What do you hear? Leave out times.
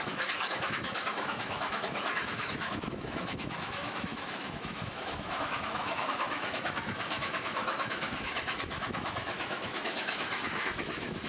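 Peppercorn A1 Pacific steam locomotive 60163 Tornado working hard up a steep bank with a passenger train: a continuous heavy rush of exhaust and running noise from the engine and its carriages.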